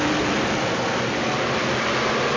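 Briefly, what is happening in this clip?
A field of hobby stock race cars running hard around a dirt oval, their engines rising and falling in pitch as they lap together, starting as the flag drops.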